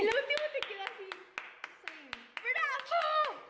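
Hand clapping in a steady rhythm, about four claps a second, mixed with girls' excited voices.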